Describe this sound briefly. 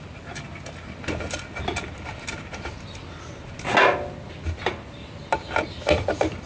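Small metal clicks and taps as a ceiling fan's light housing is fitted back on and its screws are turned in with a screwdriver.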